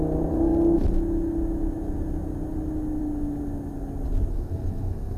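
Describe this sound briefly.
Lamborghini Gallardo's V10 engine heard from inside the cabin while driving, over a low rumble of road noise. The engine note holds steady.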